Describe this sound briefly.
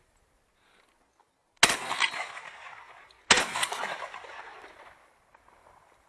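Fabarm XLR5 Waterfowler semi-automatic 12-gauge shotgun firing three shots.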